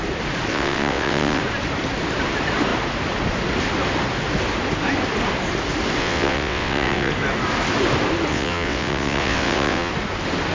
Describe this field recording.
splashing waves, wind, people walking along the beach, talking, laughing, jogging. recorded with H2n, 2CH, handheld